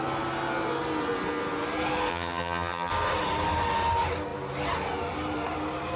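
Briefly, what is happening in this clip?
Dreame X40 Ultra robot vacuum-mop running across a hard floor: a steady whirring hum.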